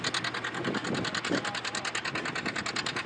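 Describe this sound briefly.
John Deere R two-cylinder diesel tractor engine running steadily under load while pulling a plow, a fast, even beat of firing pulses.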